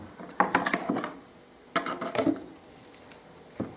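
Handling noise from a plastic gripper guard, cut from square PVC downpipe, being worked and lifted off a carpet gripper strip. There are two short runs of scraping clicks, about half a second in and again at two seconds, and a single brief knock near the end.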